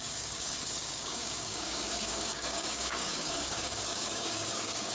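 Shredded cabbage, carrot, capsicum and boiled peas frying in hot oil in a large pot: a steady sizzle, with a couple of faint clicks about halfway through.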